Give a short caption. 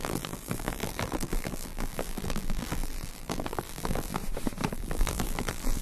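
A long paper shop receipt crinkled and handled close to the microphone, a dense crackling.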